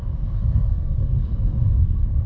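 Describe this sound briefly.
Wind buffeting the microphone while riding a bicycle downhill: a loud, steady low rumble.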